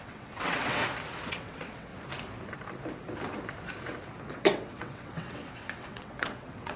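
Light clicks, taps and rustling of a motorcycle speedometer cluster being lifted and pushed off its mounting pins by hand, with two sharper clicks in the second half.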